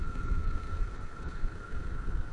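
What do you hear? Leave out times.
ATV engine running as it rides a gravel track.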